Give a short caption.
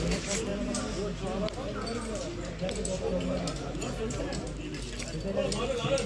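Several players' voices calling and talking across an outdoor football pitch during play, overlapping and indistinct.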